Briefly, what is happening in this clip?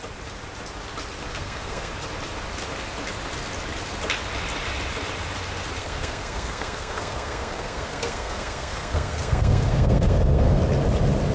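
Steady rain that fades in and slowly grows louder.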